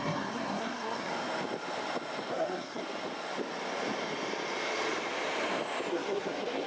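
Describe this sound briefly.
GWR Class 800 Hitachi intercity train running along the platform.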